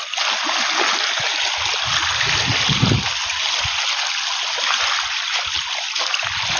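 Small waves lapping and washing over a pebble shore, a steady watery hiss, with irregular low rumbles of wind on the microphone, the strongest about two and a half seconds in.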